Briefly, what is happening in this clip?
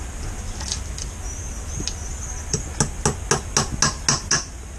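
Claw hammer tapping a small nail through a strip of inner-tube rubber into wood.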